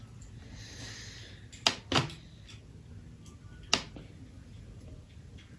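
Pen and plastic ruler at work on a notebook page: a brief faint scratch of the pen drawing a line, then a few light, sharp taps and clicks as the ruler and set square are shifted on the paper, over a low room hum.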